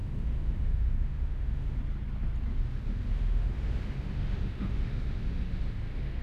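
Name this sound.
vehicle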